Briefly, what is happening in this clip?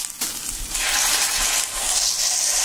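Hanwoo beef sirloin steak searing on a hot griddle, its fat and juices sizzling steadily.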